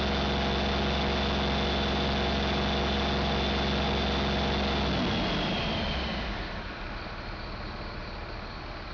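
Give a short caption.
Mercedes-Benz MBE906 inline-six turbo diesel running at raised speed with a steady high whine.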